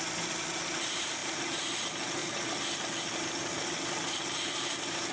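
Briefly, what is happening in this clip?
Car engine idling with a single-cylinder misfire, with the intermittent hiss of water being sprayed onto the number one intake runner. The idle roughens as the water is drawn into the intake, which confirms a vacuum leak at that runner.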